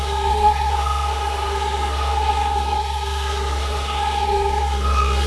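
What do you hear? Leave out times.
Air-powered dual-action sander running steadily against a wet car door panel, wet sanding the clear coat with a 3000-grit pad. It gives a constant whine over a low hum.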